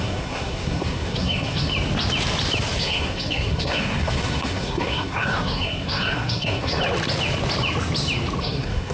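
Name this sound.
bird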